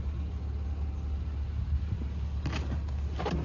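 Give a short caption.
2019 Acura MDX door being opened and shut: a few clicks and knocks from the handle and latch.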